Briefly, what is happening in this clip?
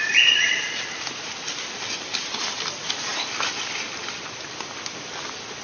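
Outdoor background of scattered small clicks and rustles.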